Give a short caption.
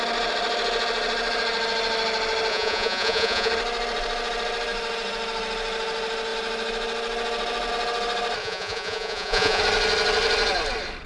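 Electric stand mixer motor running steadily with a wire whisk beating foam latex in a steel bowl, the whipping stage of making foam rubber.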